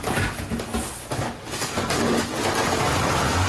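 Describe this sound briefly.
Cardboard box flaps scraping and rustling as a shipping box is opened.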